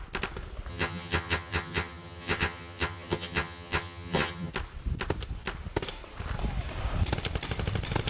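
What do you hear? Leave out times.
Paintball markers firing.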